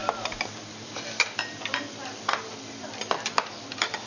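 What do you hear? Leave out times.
Marinated beef sizzling on a tabletop charcoal barbecue grill, with repeated sharp clinks and clatters of metal tongs, bowls and lids handled on the table.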